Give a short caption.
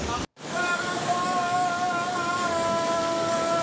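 Cold lahar floodwater rushing through a village street with a continuous loud rush of water.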